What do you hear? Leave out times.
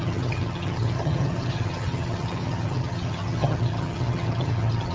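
A kitchen knife slicing vegetables on a cutting board.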